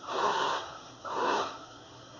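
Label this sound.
breathing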